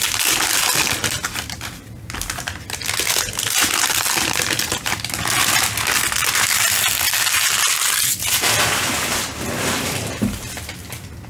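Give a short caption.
Foil wrappers of Panini Mosaic basketball card packs crinkling and tearing as the packs are ripped open, in several bursts with short pauses between.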